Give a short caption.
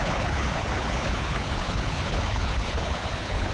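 Wind buffeting the microphone over the steady wash of breaking sea surf.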